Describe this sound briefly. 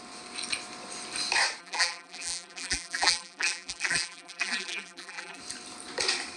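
Irregular clinks and knocks of utensils against pots and dishes, over a steady hum.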